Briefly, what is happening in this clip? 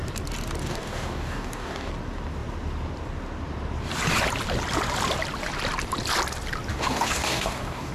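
Steady rush of a shallow river.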